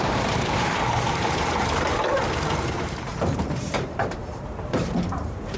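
A car's engine running as it pulls up and stops, with a loud rattle about one and a half seconds in. In the second half, a car door opens and a few sharp knocks and steps follow as the driver climbs out.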